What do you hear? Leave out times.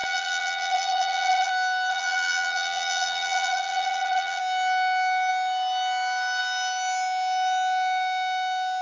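Federal Signal 2001-SRNB rotating electromechanical tornado siren sounding a steady, unwavering tone during a siren test. The level swells and fades as the horn turns.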